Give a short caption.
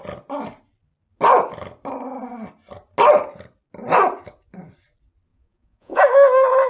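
Dog barking.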